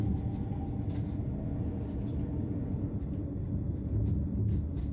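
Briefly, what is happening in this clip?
Steady running rumble of a BLS RABe 515 double-deck electric multiple unit heard from the driver's cab as it travels at speed.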